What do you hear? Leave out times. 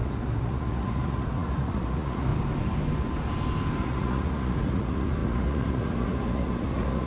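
A motor vehicle's engine running with road noise: a steady low rumble and a faint steady hum, unchanging throughout.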